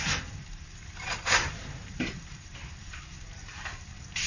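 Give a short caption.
Roast chicken pieces sizzling in their hot pan juices straight out of the oven, a soft hiss with irregular crackles.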